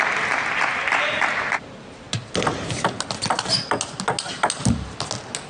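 Crowd applause that stops abruptly a little under two seconds in. After a short pause comes a table tennis rally: the celluloid ball clicks sharply against the paddles and the table, in quick irregular succession.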